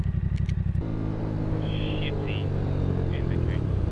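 Motorcycle engine idling with a fast, even pulse, which about a second in changes abruptly to the steady drone of the bike under way at a constant speed.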